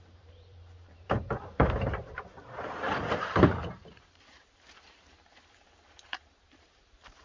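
A run of knocks and thuds about one and a half seconds in, then about two seconds of rustling clatter ending in a sharp knock, then quiet with a few faint clicks.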